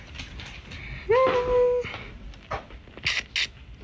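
A woman's drawn-out "Yay!", rising then held, followed near the end by two short hissing rustles about a third of a second apart, with faint scattered clicks.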